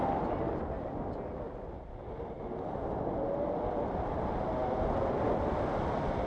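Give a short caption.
Wind rushing over an action camera's microphone during a tandem paraglider flight, loud and rising and falling in gusts.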